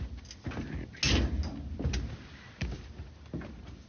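Footsteps on the plank decking of a gangway down to a dock, a step about every two-thirds of a second, the heaviest one a little over a second in.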